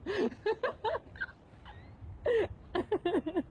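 A person's voice in short excited bursts, laughing.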